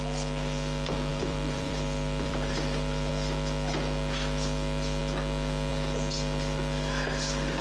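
Steady electrical mains hum with a low buzz runs under the recording, with a few faint knocks scattered through it. Near the end a wash of audience noise begins to rise.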